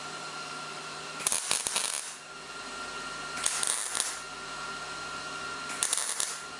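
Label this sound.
MIG welder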